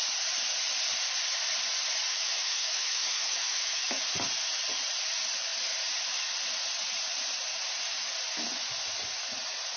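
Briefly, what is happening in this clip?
Marinated beef strips sizzling steadily in hot oil in a frying pan as they are added with tongs, with a few light knocks of the tongs.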